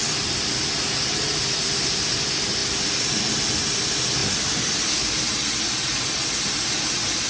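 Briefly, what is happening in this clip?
CNC milling machine running, its spindle turning a small cutter that machines a linen phenolic cylinder held in a rotary fixture: a steady, hissing machine noise.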